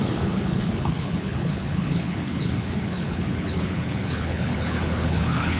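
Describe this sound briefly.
Forest ambience.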